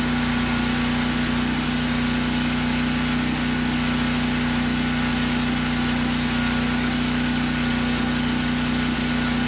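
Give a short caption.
An engine running steadily at constant speed.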